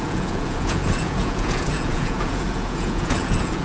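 Steady low rumble of engine and road noise inside the cabin of a moving work van.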